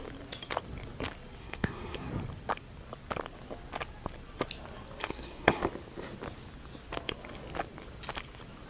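Close-up eating sounds: chewing and mouth noises, with frequent short sharp clicks of wooden chopsticks against a bowl, coming irregularly a few times a second.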